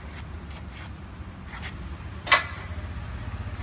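Steady low hum of the wall-panel installation machine's motor, with light clicks and knocks of a hollow-core concrete wall panel being handled onto its steel frame. About two and a half seconds in, one sharp clunk as the panel comes to rest on the inclined bed.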